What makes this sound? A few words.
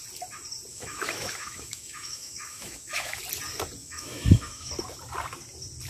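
water trickle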